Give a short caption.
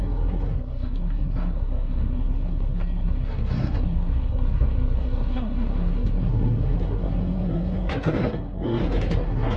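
Mack truck's diesel engine running on the road, its pitch stepping up and down as it goes through the gears.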